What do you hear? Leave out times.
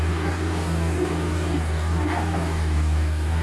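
Sumitomo tracked hydraulic excavator's diesel engine running steadily while the machine digs.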